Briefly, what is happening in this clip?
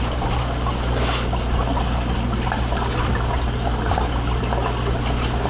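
Steady trickle of water and low hum from a running aquarium filter, with scattered small rustles and crinkles from cardboard and packing material being handled.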